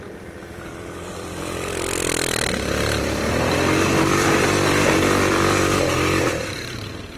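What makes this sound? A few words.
ATV engine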